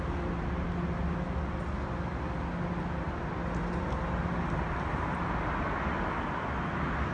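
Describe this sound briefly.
Steady low rumble and hiss of background noise.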